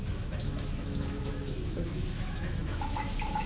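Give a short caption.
Water spraying steadily from a handheld hose nozzle onto a dog's coat and splashing into a tiled wash tub.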